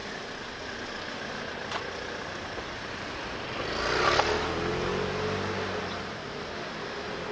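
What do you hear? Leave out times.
Street traffic.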